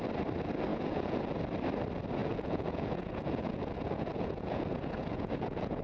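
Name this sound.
wind noise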